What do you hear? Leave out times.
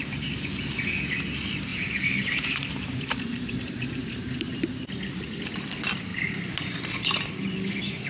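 Birds chirping in bursts over a steady low outdoor background, with scattered sharp clicks and pops throughout.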